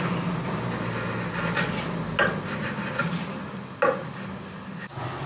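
Sharp bench chisel paring a chamfer off the corner of a wooden block by hand, a shaving curling off with a dry scraping hiss. Two sharp clicks follow, one about halfway through and a louder one about a second and a half later.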